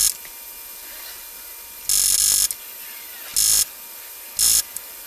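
Two propane torches hissing steadily as a steel rod is heated in their flames, broken by five short, loud bursts of rough noise of unclear source; the longest is about two seconds in.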